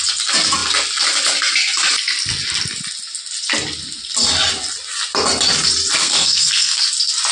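Peeled boiled duck eggs sizzling as they fry in hot oil in a kadai, with a metal spatula scraping and tapping the pan as it turns them.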